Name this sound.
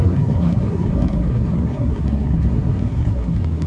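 rumble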